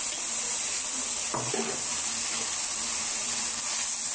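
Sliced onions, capsicum and chopped tomatoes sizzling in hot oil in a frying pan while a wooden spatula stirs them: a steady high hiss.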